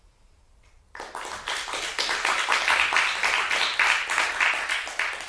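Audience applauding, breaking out about a second in and holding steady.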